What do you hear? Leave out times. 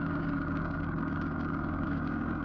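Motorcycle engine pulling away from low speed.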